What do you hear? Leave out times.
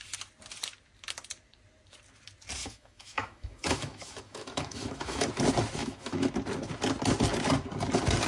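Close-up handling of small gifts from a cardboard advent calendar: plastic wrapping crinkling and long acrylic nails clicking and tapping, with some tearing of paper or cardboard.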